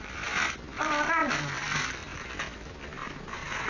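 Crumpled paper wrapping rustling and crinkling as it is handled, in several short bursts. A brief voice sound comes about a second in.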